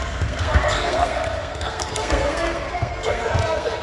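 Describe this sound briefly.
Basketballs bouncing on a hardwood court, with players' and coaches' voices carrying throughout, in a large arena.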